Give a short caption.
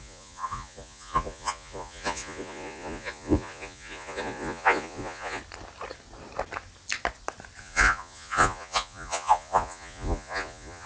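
Close-miked biting and chewing of a Lindt white chocolate bunny: irregular sharp snaps and clicks as the chocolate is bitten and chewed.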